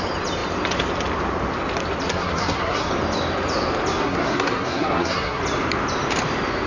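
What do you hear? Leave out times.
Birds singing, one repeating quick falling whistled notes, over a steady low rumble from a distant approaching class 810 diesel railcar.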